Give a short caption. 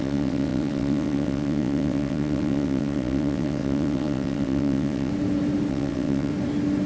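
Boeing 767 jet engines heard from inside the cabin while the aircraft taxis at low power: a steady drone with a strong hum over a rumble, never rising.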